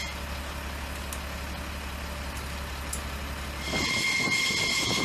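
A low steady hum, then about four seconds in the high steady whine of an F-15's idling jet engines comes in over a rumble, as the jet is hot-pit refueled with its engines running.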